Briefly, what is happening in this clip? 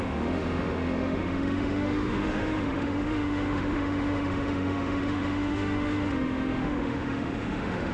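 Honda CRF450RX dirt bike's single-cylinder four-stroke engine running under way, heard from on the bike, its pitch rising and falling as the throttle is worked over the trail.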